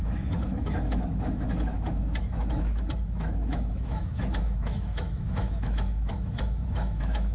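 24-inch gauge Crown 4-4-0 coal-fired steam locomotive running along its track: a steady low rumble with frequent sharp clicks and ticks.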